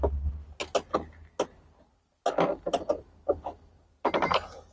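Irregular metallic clicks and clinks of a curved gooseneck wrench being worked on a hidden dashboard mounting screw, in short clusters broken by two brief pauses.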